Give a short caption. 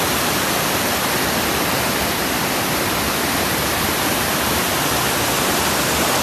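Fast mountain stream rushing over rocks in small white-water cascades: a loud, steady, unbroken rush of water.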